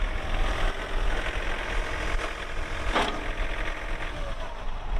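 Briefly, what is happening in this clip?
John Deere 3039R compact tractor's three-cylinder diesel engine running steadily while the tractor drives and works its front loader.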